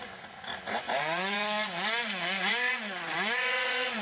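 Small motorcycle engine being revved up and down about four times, then held at a steady pitch near the end.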